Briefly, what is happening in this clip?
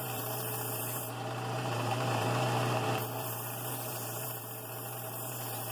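Delta belt sander running with a steady low hum, while the small end of a steel connecting rod is pressed against the belt in several short spells of grinding, taking a smidge of weight off to balance the rod.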